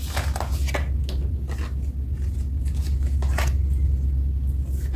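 A deck of oracle cards being shuffled and handled by hand: a few crisp card clicks and snaps in the first second, and another about three and a half seconds in, over a steady low hum.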